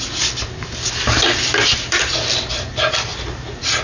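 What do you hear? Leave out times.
Bone folder rubbing and scraping along a fold in heavy cardstock, with hands pressing and sliding over the paper, to set a sharp crease. The strokes come irregularly, with a few sharper clicks between them.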